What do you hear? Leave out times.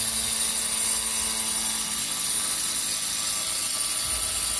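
Corded angle grinder with a cutting disc running loud and steady as it cuts through a tile.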